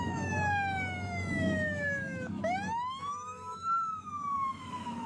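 Emergency vehicle siren wailing. It rises quickly and then slides slowly down in pitch, rises again about halfway through, and begins another slow fall.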